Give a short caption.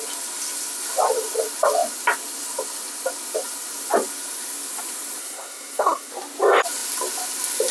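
A spoon stirring chopped onions and garlic frying in coconut oil in a nonstick pot: faint sizzling under irregular light taps and scrapes of the spoon against the pan.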